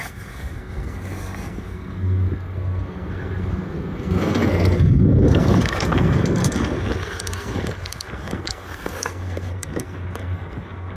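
Doppelmayr detachable six-seat chairlift running under the rider, a steady low hum with scattered clicks and rattles. A louder rumble swells and fades about five seconds in.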